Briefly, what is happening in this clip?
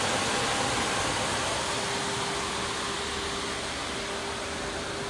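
Naxos-Union CNC cylindrical grinder running: a steady rushing noise with a constant mid-pitched hum.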